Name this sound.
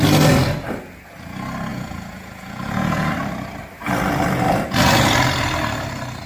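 rooster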